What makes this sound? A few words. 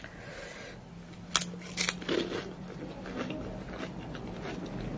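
chewing food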